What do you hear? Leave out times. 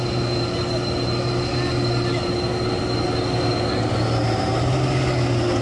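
Engines labouring up a steep gravel climb. First a small car's engine revs up and down.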